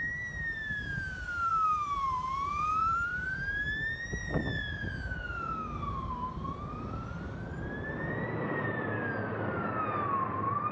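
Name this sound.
siren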